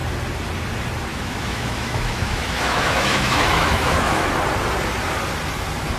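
Steady traffic and rain noise from wet road: a constant hiss over a low rumble. About two and a half seconds in, a louder wash of tyre spray swells and fades as a vehicle passes on the wet pavement.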